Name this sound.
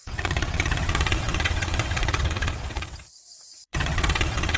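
truck engine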